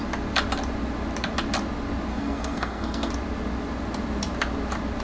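Computer keyboard keys clicking in scattered, irregular taps, over a faint steady low hum.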